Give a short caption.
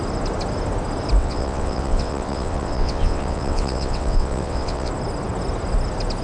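Crickets chirping in a steady, pulsing trill over a low, even hum of distant road traffic far below.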